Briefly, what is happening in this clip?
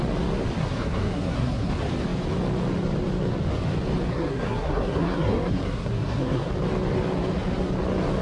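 Motorcycle engine running while riding, with wind rushing over the microphone; the engine note rises and falls several times as the bike speeds up and eases off.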